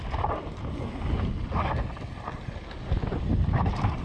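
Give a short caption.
Downhill mountain bike run: wind buffeting the microphone over the tyres and frame, with frequent irregular knocks and rattles from the rough trail.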